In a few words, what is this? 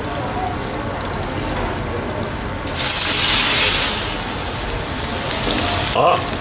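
frying meat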